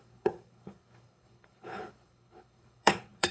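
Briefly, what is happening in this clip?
A metal spoon clinking and scraping against a glass bowl while stirring cassava starch scalded with hot liquid for pão de queijo dough.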